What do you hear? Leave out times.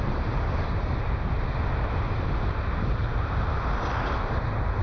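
Steady, deep wind and road noise from a car driving along a paved road, with no distinct engine note.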